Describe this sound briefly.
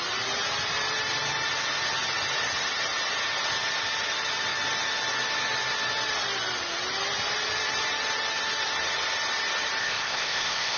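Electric drill running steadily with a grinding bit in the exhaust port of a Suzuki Tornado 118cc two-stroke cylinder, porting it out.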